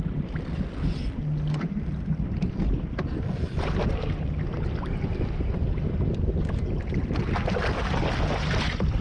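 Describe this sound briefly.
Wind buffeting the microphone and choppy sea water slapping around a kayak on open water.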